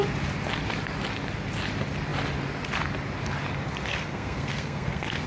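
Footsteps of sneakers on an asphalt path at a steady walking pace, faint ticks over a steady low rumble.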